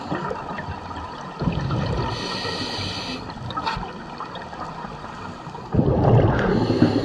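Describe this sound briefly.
Underwater scuba breathing through a regulator.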